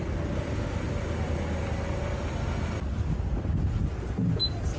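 Steady low rumble of a vehicle running; the background changes about three seconds in, followed by a couple of dull thumps.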